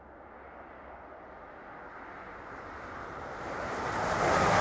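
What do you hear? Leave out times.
Amtrak electric train of Amfleet coaches passing at speed.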